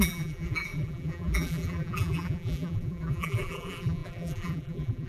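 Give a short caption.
Cutlery and dishes clinking at a breakfast table in a film soundtrack: scattered short light clinks, some briefly ringing, over a steady low hum, heard through cinema speakers.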